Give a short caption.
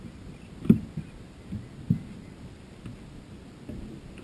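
A few dull, hollow knocks and bumps on an aluminum fishing boat as a landing net and gear are handled on the deck while a trout is fought and netted.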